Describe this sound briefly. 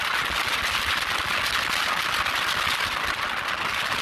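Motorboat running at high speed: a steady engine drone under an unbroken rushing noise.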